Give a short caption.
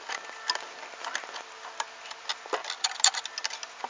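Irregular metallic clicks, clinks and rattles of hand tools and stiff copper wires being worked inside a metal electrical sub panel, as bare ground wires are moved off the neutral bus onto a separate ground bar.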